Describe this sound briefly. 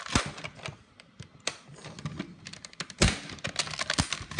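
Nerf foam-dart blasters being primed and fired again and again: sharp plastic clacks and snaps in irregular clusters, with short pauses between them.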